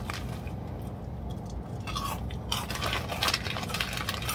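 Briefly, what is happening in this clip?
A person chewing a crunchy spicy chicken snack close to the microphone.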